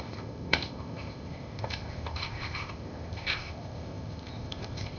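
Soft clinks and scrapes of forks and spoons on earthenware plates as enfrijoladas are cut and eaten. The sharpest clink comes about a second in, and a few lighter ones follow.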